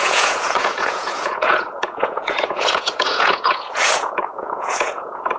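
Footsteps crunching on a dry dirt and grass track, a crunch about every half second, with one sharp loud snap about a second in.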